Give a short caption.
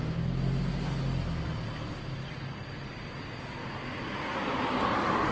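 Road traffic passing.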